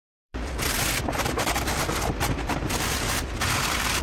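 Painted oak flag pieces being handled and rubbed on a workbench: a rough scraping hiss broken by a few light wooden clicks, starting suddenly about half a second in, over a steady low hum.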